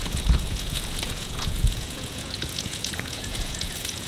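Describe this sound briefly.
Scattered crisp clicks and crackles over a steady hiss, from a large knife chopping food on a bed of leaves and from close-up eating.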